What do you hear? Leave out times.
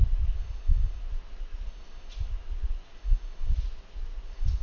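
Low, uneven rumble with no speech, rising and falling irregularly.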